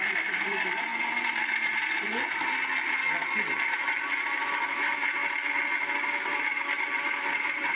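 Philips 750-watt mixer grinder switched on and running steadily, grinding coconut pieces in its steel jar.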